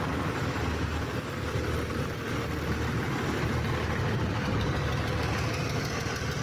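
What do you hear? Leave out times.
Freshly rebuilt diesel engine running steadily at idle on an engine test stand.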